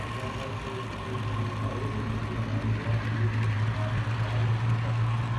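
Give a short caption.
Model train cars rolling past close by on the track.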